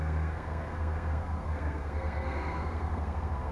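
A steady low hum with faint background noise, and no distinct event.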